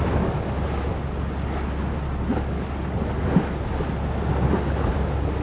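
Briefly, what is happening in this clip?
Wind buffeting the microphone in a steady low rumble over the rush of sea water around a small boat.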